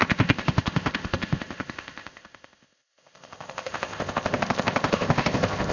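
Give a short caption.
Drone motors and propellers buzzing steadily, heard from the camera on board, a dense rapid pulsing hum with a faint high whine.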